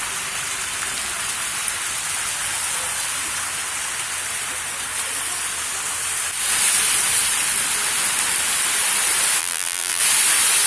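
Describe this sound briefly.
Steady hiss of rain and water on a flooded street, with cars driving through the shallow floodwater. The sound drops out for a moment several times where clips are joined.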